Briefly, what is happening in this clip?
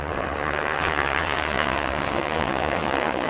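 Jet noise from the Red Arrows' formation of BAE Hawk T1 jets flying past.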